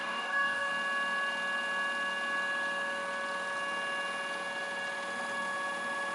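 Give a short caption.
Small electric motor of a modified Miele W1 toy washing machine turning its water-filled drum: a steady whine, its pitch shifting slightly now and then.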